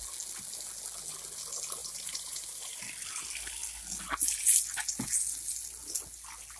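Water from a garden hose spraying and splashing onto wet wooden planks while a basin of freshly caught fish is rinsed. It makes a steady running-water hiss, with a few louder splashes and knocks about four to four and a half seconds in.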